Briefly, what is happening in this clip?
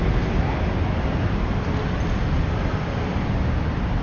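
City street traffic noise.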